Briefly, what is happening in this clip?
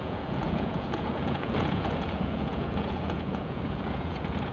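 Engine and road noise inside a small vehicle's cabin while driving.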